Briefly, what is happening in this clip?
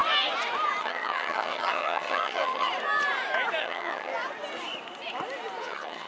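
Indistinct, overlapping chatter of spectators and players at an outdoor youth soccer game, many voices at once with no single clear speaker.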